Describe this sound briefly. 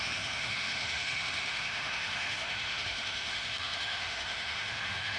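Model freight train running on layout track: the steady whir of the model diesel locomotive and the rattle of the freight cars' wheels on the rails.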